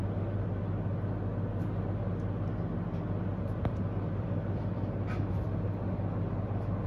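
Steady low background hum with a few faint ticks scattered through it.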